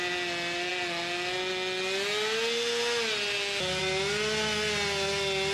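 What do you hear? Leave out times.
Chainsaw running at high revs as it cuts into a tree trunk.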